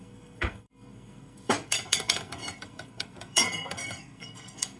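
A spoon clinking and knocking against dishes as creamy mashed potato is served onto plates: a string of sharp clinks.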